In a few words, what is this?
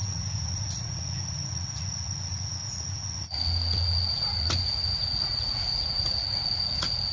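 digging pole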